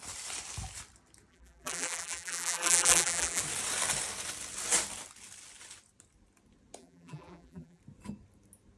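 Thin plastic bag rustling and crinkling as it is handled and pulled off: a short spell, then a longer, louder one from about one and a half seconds in to six. A few soft knocks follow near the end.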